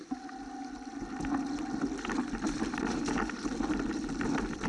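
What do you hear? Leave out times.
A mountain bike rolling downhill on a wet, muddy dirt track with water running along the ruts: steady tyre rush through mud and water, with frequent knocks and rattles as the bike jolts over rough ground.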